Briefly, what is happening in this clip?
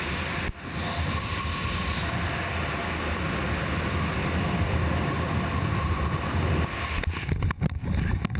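Rushing wind buffeting a helmet-mounted camera's microphone during a wingsuit flight.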